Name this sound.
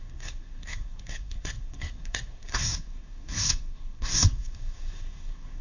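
sandpaper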